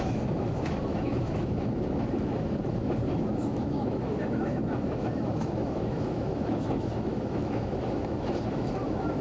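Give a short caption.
Steady running noise of a CP 9500-series metre-gauge diesel railcar heard from its front cab: engine drone and wheels on the rails, continuous and even.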